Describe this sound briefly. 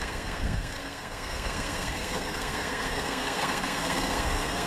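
Kubota DC-70 Plus combine harvester running steadily while harvesting rice: a constant diesel engine hum mixed with the noise of its cutting and threshing machinery.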